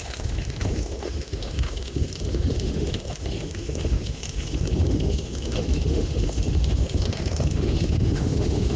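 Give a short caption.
Wind buffeting the microphone in uneven gusts, a low rumble that swells and falls.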